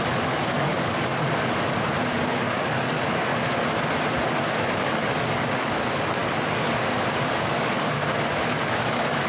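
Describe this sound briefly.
Heavy rain falling, a steady, unbroken rushing hiss, with a few faint clicks.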